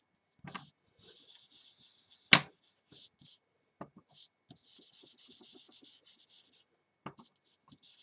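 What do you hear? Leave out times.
Dried baby wipe rubbed in short spells of strokes over stamped cardstock, blending ink around the edges of paper masks.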